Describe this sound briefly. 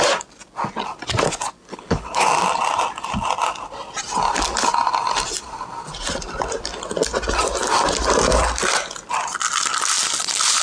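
Paper packaging being handled: printed manuals and tissue paper rustling and crinkling in irregular crisp strokes, with some sharper crackles.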